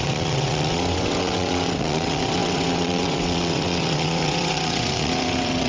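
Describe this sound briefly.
Demolition derby car's V8 engine running hard under the onboard camera.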